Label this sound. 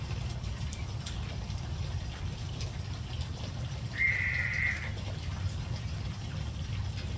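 whistle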